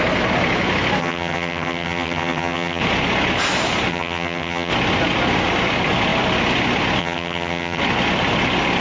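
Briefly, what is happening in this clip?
Steady idling of the diesel engines on the fire trucks and ambulances, a constant low rumble.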